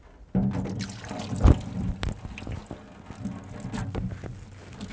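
Salt-wilted shredded cabbage, wet with its own juice, tipped out of one plastic container into a plastic fermentation container, sliding and dropping in wet clumps. A sharp knock comes at the start and a heavier thump about one and a half seconds in, with small clicks after.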